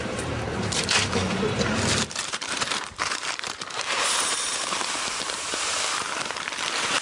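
A paper bag of arborio rice crinkling as it is handled and opened, then the rice grains pouring from the bag into a glass bowl as a steady hiss for about three seconds that cuts off near the end.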